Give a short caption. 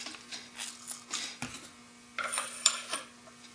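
Steel knife blade held in a General sharpening jig, rubbed in quick, even back-and-forth strokes on a coarse DMT diamond plate: a steady rasping scrape, raising a burr on the edge.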